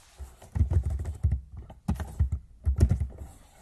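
Computer keyboard being typed on in three quick runs of keystrokes, about a second in, around two seconds and around three seconds, as a short word is entered.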